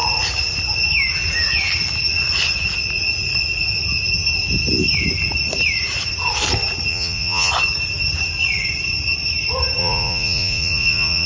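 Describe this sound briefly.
Forest ambience: a steady high-pitched drone of insects.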